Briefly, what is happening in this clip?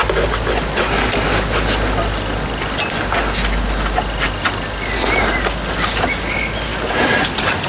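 Scattered small clicks, taps and rubbing of gloved hands fitting a new ribbed accessory drive belt around the alternator and engine pulleys.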